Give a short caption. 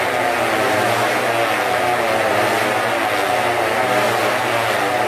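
Several small motorcycle engines running and revving continuously as the bikes circle inside a steel-mesh globe of death. Their pitches overlap and keep rising and falling.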